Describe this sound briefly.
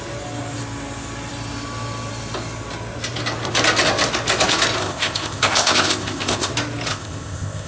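An engine running steadily.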